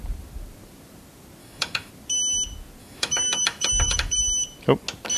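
Growatt SPF5000ES inverter/charger keypad beeping as its buttons are pressed. A couple of clicks come first, then from about halfway in a quick run of about five short, high beeps as the output-voltage setting is stepped down.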